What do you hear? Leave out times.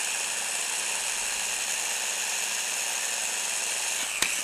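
Electric countertop blender running steadily, breaking down quartered onion into a thick mayonnaise dipping sauce.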